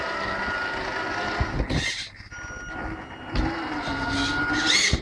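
Tamiya 1/14 RC semi truck running, with a steady thin high tone over a low rumble. Two short bursts of higher-pitched noise come about one and a half seconds in and near the end.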